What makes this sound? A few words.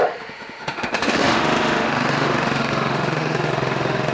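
riding mower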